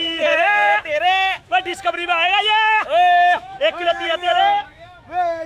Main Bazar Rd, Aram Bagh, Ratan Lal Market, Kaseru Walan, Paharganj, New Delhi, Delhi, Inde - New Deli - Pahar Ganj - le vendeur de Litchees
New Deli - Pahar Ganj - le vendeur de Litchees